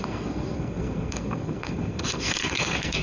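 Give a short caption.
Pages of a paperback book being turned: a few light ticks.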